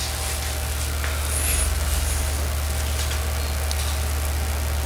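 A steady low rumble with a faint higher hum above it, swelling slightly about a second in, with a few faint light clicks.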